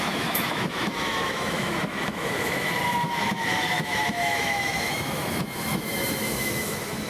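CAF Urbos low-floor tram passing close by at speed, its wheels and running gear giving a steady rumble. A thin high whine slides down in pitch as it goes by.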